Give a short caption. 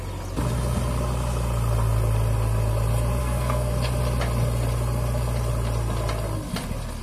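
JCB 3DX backhoe loader's diesel engine running and revving up and down in steps as the machine drives and works its front loader.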